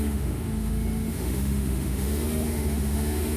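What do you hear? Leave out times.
Jeep Cherokee XJ's engine revving up and easing off under load as it crawls over creek-bed rocks, its pitch rising and falling over a steady low rumble.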